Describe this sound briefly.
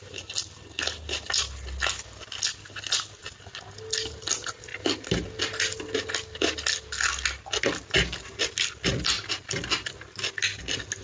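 Close-miked chewing of a person eating chicken biryani by hand, heard as many short, irregular clicks and smacks, with fingers working rice on the plate.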